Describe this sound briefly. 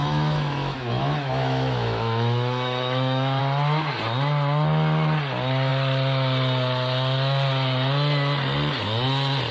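Powered saw cutting through a log, its motor running hard with a steady note that sags in pitch several times as the blade takes load.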